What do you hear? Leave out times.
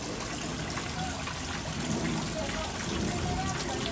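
Steady rushing and trickling of water in a freshwater crayfish pond, with a low rumble underneath.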